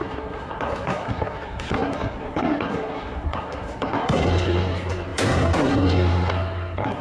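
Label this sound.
gunshot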